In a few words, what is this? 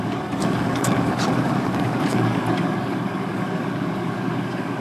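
background hum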